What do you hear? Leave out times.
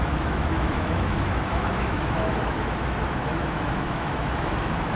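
Steady urban traffic noise with a low rumble and a faint murmur of voices underneath.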